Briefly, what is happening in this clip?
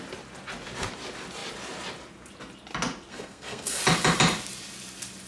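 Pieces of salt cod sizzling in oil and squid ink in a frying pan, with a spoon stirring and scraping against the pan.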